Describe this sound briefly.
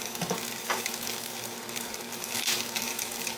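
Egg and bread sizzling in a hot frying pan, loudest just after the raw egg goes into the pan. It settles into a steady frying hiss with a few sharp clicks.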